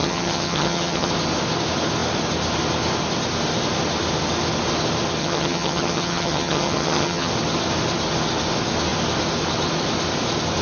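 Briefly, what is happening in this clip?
Large multi-cylinder marine diesel engine running steadily in a ship's engine room: a loud, even drone with a strong hiss.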